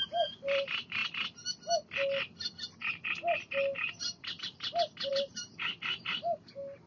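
Frogs calling in rapid trains of croaks, over and over, with a low two-note call repeating about every second and a half.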